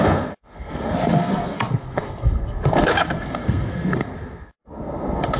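Skateboards rolling on concrete, with the sharp snaps of tail pops and clacks of boards landing, several times. The sound cuts out abruptly twice, about half a second in and near four and a half seconds in.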